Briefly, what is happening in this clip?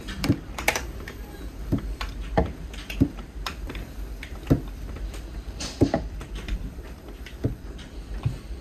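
Irregular sharp creaks and ticks from a high-rise apartment's window frames and fittings as the building sways in a strong earthquake, growing sparser.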